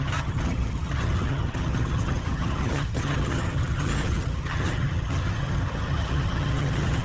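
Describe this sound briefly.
Wind buffeting the microphone over the rolling noise of inline skate wheels on asphalt at speed, with a few sharp clicks.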